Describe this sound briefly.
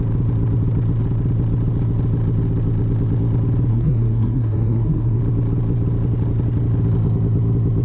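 Two-stroke snowmobile engine running loud and steady under throttle through deep snow.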